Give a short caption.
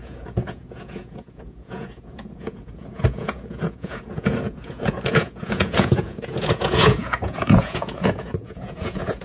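Cardboard box and packing material being handled and opened.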